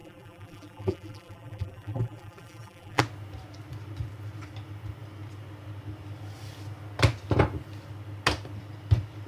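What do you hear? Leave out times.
Scattered knocks and taps as hands and a wooden rolling pin work pizza dough on a silicone mat laid on a table.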